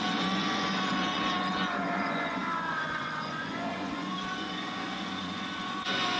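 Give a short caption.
Kubota LX2610 compact tractor's three-cylinder diesel engine running steadily while it drags a box blade with its scarifiers dropped to the lowest setting, working hard under the load of roots and soil.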